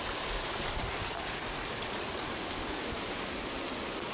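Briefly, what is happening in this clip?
Mountain stream cascading over rocks: a steady rushing and splashing of water, with a few faint clicks scattered through it.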